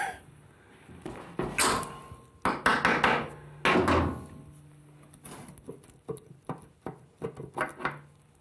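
Knocks and taps of tools and metal parts against the aluminum PowerGlide transmission case as its servo cover is worked loose: several sharp knocks, then a run of small clicks and a louder clatter near the end.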